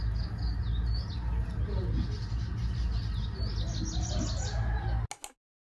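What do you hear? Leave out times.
Small birds chirping and trilling outdoors over a steady low rumble.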